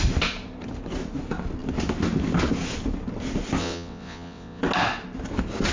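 Cardboard packaging insert being handled and worked loose in its box, giving scattered rustles and scrapes, with one loud, brief scrape about five seconds in.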